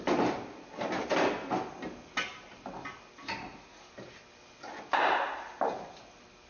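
Front strut assembly, coil spring and top mount attached, clunking and scraping against the wheel well and suspension parts as it is worked out by hand: a series of irregular knocks, the loudest about five seconds in.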